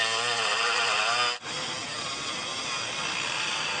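Dremel rotary tool running at high speed and grinding into a steel snap ring in a trailer wheel hub, cutting a notch so the broken ring can be pried out. Its whine wavers in pitch as the bit loads up, then about one and a half seconds in it turns to a harsher, noisier grinding.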